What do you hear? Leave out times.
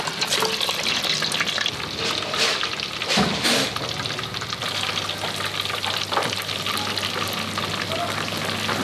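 A few cleaver chops on a wooden board.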